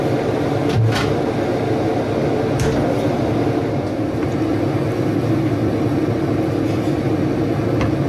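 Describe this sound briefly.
An air fryer's fan runs with a steady hum.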